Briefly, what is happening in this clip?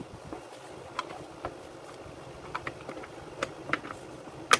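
Parts of a Makita UC4551A electric chainsaw being handled and fitted together: scattered clicks and knocks of plastic housing and metal pieces over a steady background noise.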